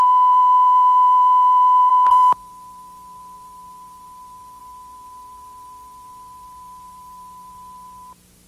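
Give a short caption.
Steady single-pitch line-up test tone played with colour bars, with a brief click just after it begins.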